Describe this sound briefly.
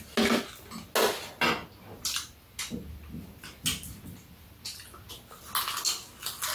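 Metal spoons clinking and scraping against small bowls and a metal serving tray during a meal: a string of sharp, irregular clinks.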